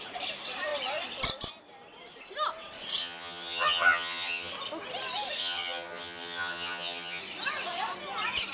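A flock of lorikeets chattering, with many overlapping high chirps, squeaks and short whistles. Two sharp clicks come about one and a half seconds in.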